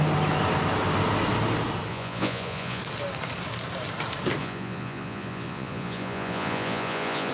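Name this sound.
hum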